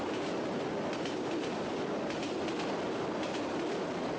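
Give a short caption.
Vietnam Railways passenger train coaches rolling past close by at speed, wheels clicking over the rail joints.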